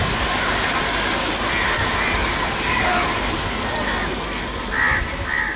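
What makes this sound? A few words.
crow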